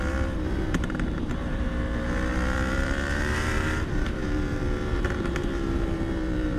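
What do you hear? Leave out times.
Yamaha R3's parallel-twin engine through a Leo Vince full-system exhaust, riding under way. Its note rises as the throttle is opened and drops back again, over and over through the gears.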